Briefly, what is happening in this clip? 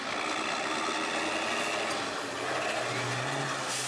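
Air-cooled diesel engines of 8x8 Tatra trial trucks running and revving hard under load over rock, the engine note repeatedly rising and dropping. A few short hisses of air cut through.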